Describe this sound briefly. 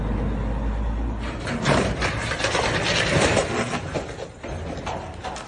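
Overhead power lines arcing after a dump truck's raised bed snags them.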